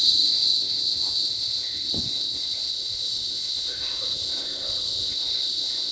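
Steady, high-pitched chorus of crickets chirring without a break.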